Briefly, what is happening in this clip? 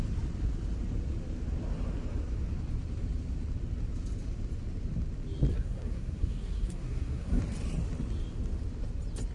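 Road and engine noise inside a moving car's cabin: a steady low rumble.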